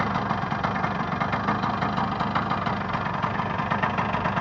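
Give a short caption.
2012 Yamaha BWS two-stroke scooter engine idling while the scooter stands still.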